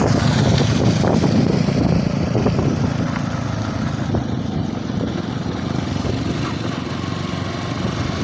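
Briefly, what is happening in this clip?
Motorcycle engines running at road speed as several bikes ride together.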